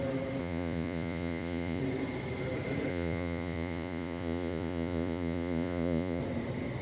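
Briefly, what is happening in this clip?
A man's voice reciting over a loudspeaker system in long drawn-out, held notes. A faint steady high tone runs under it.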